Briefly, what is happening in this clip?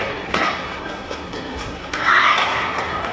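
Badminton rally: sharp racket strikes on the shuttlecock and thuds of footwork on the court.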